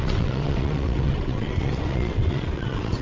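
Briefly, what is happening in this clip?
Steady low background hum.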